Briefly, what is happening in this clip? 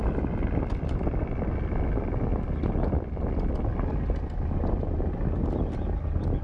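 Wind buffeting the camera's microphone in a steady low rumble, with a boat's engine running steadily on the river underneath it.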